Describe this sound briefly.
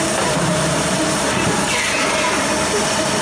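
Mazak INTEGREX 400 SY multitasking lathe running as its B-axis milling head swivels: a steady mechanical hum with a few constant tones.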